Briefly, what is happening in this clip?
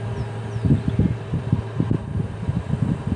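Outdoor bush ambience: a steady faint hum with a thin high tone, broken by irregular low crackling and rumbling bumps on the microphone.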